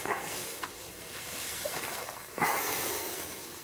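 A hooked ghost carp splashing at the water's surface, with one louder sudden splash about two and a half seconds in that fades away over about a second.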